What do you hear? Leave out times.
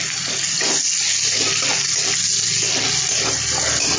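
Chopped garlic sizzling in hot oil in an aluminium wok, stirred with a metal spatula that scrapes and clicks against the pan.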